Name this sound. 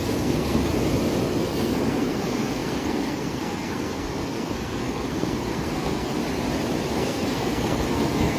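ocean waves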